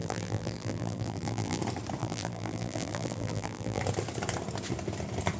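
Small hard wheels of a trolley suitcase rolling over a stone-paved path, a continuous clatter of small clicks over a low rumble.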